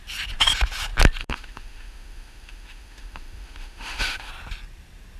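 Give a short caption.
Handling noise from a hand-held camera.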